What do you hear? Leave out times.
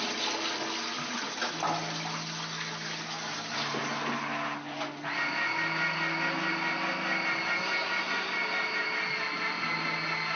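Toilet flushing: a rush of water.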